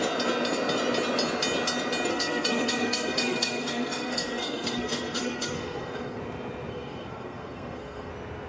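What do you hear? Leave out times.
Amtrak Superliner bi-level passenger cars rolling past on a curve, their wheels clicking over the rails in a quick, even rhythm.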